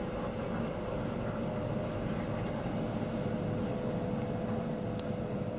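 Steady hum inside a railway sleeping-car compartment, with a faint steady tone through it. There is one brief sharp click about four and a half seconds in.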